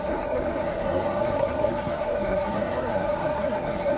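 Forcipol metallographic grinder-polisher running with its Forcimat specimen head: electric drive turning the plates with a steady whine of several even tones over a noise hiss.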